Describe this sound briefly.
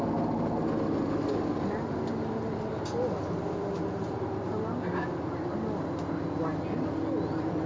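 Interior of a 2014 NovaBus LFS hybrid city bus (Cummins ISL9 diesel with Allison EP40 hybrid drive) under way.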